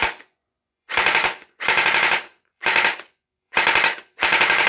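Hydro Strike Pulsar Pro gel blaster's electric gearbox firing in about six short bursts of rapid piston strokes. The motor is being screwed forward to set the pinion-to-bevel gear mesh, the point where a whine from the motor starts to come in.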